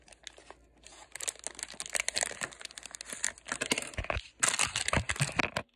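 Plastic toy packaging being snipped with scissors, then crinkled and torn open by hand: sparse clicks at first, then a dense run of crackling from about a second in, with a few dull knocks, stopping abruptly near the end.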